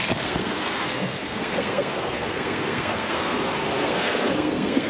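Water rushing and sloshing close around the microphone, a steady loud wash with small crackles, as the camera rides down a pool water slide with the rider.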